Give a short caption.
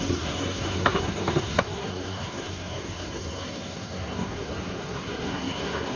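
Heidelberg Speedmaster SM 52 sheet-fed offset press running, with the steady hum of its air pump and a fast, even clatter from the feeder and sheet transport.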